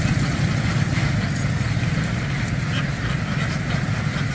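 Livestock truck's engine idling, a steady low rumble.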